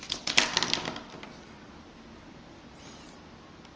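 Light clicks and scratches of small tools and plastic parts handled on an opened-up compact camera, in a quick cluster over the first second and a half.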